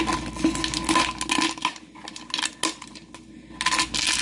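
Foil blind-bag packaging being torn open and crinkled by hand, with sharp clicks from the plastic tray inside being handled. It goes quiet for a moment in the middle, then the crinkling starts again.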